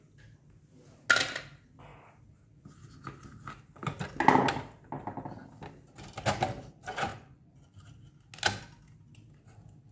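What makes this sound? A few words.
circuit board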